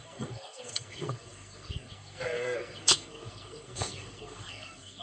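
Mostly quiet, with a few light clicks and a sharper knock about three seconds in. Just before the knock comes a short, faint, wavering animal call.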